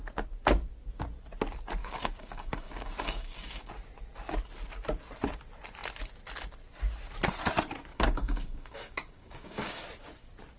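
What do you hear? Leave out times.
Plastic shrink-wrap being torn and crinkled off boxes of trading cards.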